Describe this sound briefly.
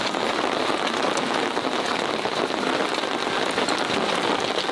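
Heavy rain falling steadily: an even, unbroken hiss and patter of drops.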